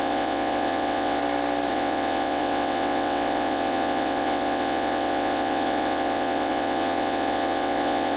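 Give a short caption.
Handheld power sander with a triangular pad running with a steady whine, sanding the filled wooden rim of an old wagon wheel.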